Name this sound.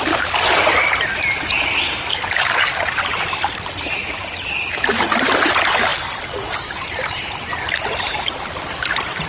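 water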